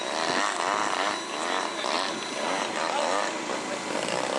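Engine and propeller of a radio-controlled An-2 model biplane running as it flies past, with people's voices.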